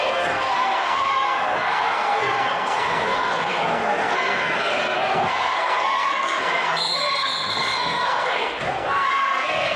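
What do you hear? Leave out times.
Basketball game in a gym: the ball bouncing on the hardwood court amid shouting from players and crowd.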